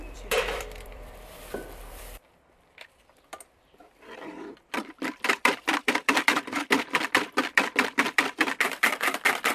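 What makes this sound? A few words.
food preparation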